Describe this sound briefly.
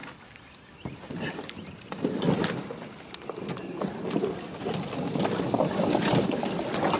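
Water splashing and sloshing, with irregular hollow knocks and the crackle of dead branches, as a swamped canoe is wrestled free from a fallen tree in a river.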